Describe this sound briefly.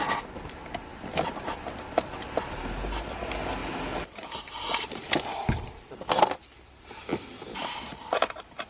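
A screw being driven by hand with a screwdriver into a car's plastic blower-motor housing under the dashboard.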